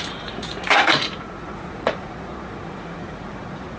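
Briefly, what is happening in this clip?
Kitchen clatter from a knife and an aluminium foil pan being handled as sauced ribs are cut.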